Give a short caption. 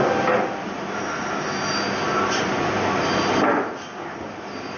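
Carving knife whittling a pine Dala horse blank: a continuous rasping as the blade pushes through the wood, broken by three sharp snaps where cuts finish and chips break off.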